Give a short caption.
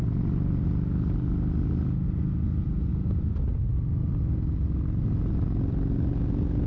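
Kawasaki Vaquero's V-twin engine, fitted with a new K&N air filter and an aftermarket exhaust, pulling under acceleration on the road. Its note climbs steadily through each gear and drops back at the shifts.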